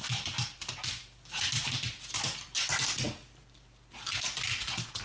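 A dog and a cat scuffling in play on a laminate floor: bursts of scrabbling claws, clicks and rustling fur in three spells.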